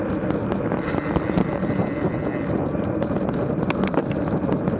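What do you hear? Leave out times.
Road-bike riding noise picked up by a bike-mounted action camera in a fast-moving pack: steady wind and road rush with a constant hum, and scattered clicks and rattles throughout.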